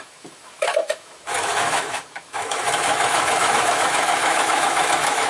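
Frister+Rossmann electric sewing machine stitching a seam through leatherette: a couple of sharp clicks about half a second in, then a short run, a brief pause, and a steady run of rapid needle strokes that stops shortly before the end.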